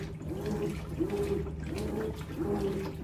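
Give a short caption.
Brastemp BWK14 14 kg top-load washing machine agitating a load of jeans in water.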